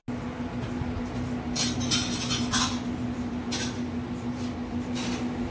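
Commercial kitchen clatter: plates and cutlery clinking several times over a steady hum.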